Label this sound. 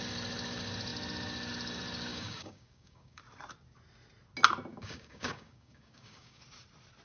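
lathe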